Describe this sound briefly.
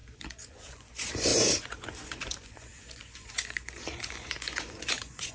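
Silicone mold being flexed and peeled by hand off a cured epoxy resin piece: faint crackles and small clicks.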